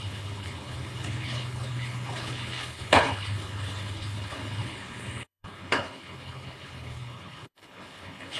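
Shredded cabbage sizzling in oil in a kadhai as a spatula stirs it, with a few sharper scrapes and knocks of the spatula against the pan, the loudest about three seconds in. The sound drops out briefly twice.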